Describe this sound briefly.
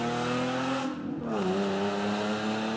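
Rally car engine accelerating hard.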